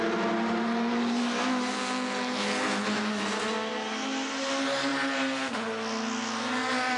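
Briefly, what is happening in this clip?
1990s Super Touring racing car's 2-litre engine at high revs, climbing in pitch through each gear with sharp breaks at the gear changes.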